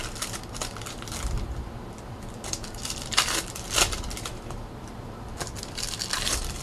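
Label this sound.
card pack wrapper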